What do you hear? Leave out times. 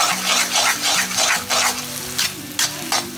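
A spatula stirring and scraping chopped okra and ground coconut-chilli paste around a kadai, with quick repeated clatters against the pan over a steady sizzle of frying.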